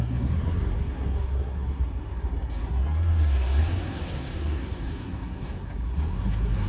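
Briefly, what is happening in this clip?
Heavy diesel construction machinery working, a bulldozer or dump truck, its engine note rising and falling under changing load.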